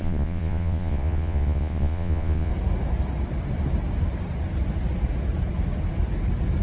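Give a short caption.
A GO Transit commuter train running at speed, heard from on board: a steady low rumble of wheels on rails.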